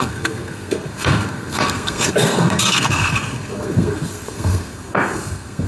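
Kitchen knife cutting peeled taro into cubes on a cutting board: a few sharp, irregularly spaced knocks of the blade hitting the board, with scraping and rubbing between them.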